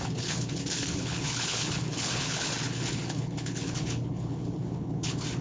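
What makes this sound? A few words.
plastic wrap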